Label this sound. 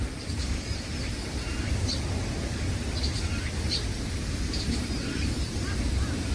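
birds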